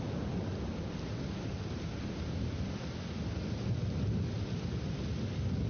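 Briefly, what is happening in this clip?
Near-continuous rolling thunder over the steady hiss of heavy rain.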